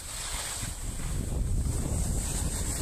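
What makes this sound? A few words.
skiing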